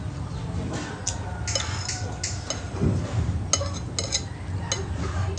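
Metal spoon clinking and scraping against a ceramic plate of instant noodle soup, a string of sharp clinks through the middle. Near the end a chicken clucks in the background.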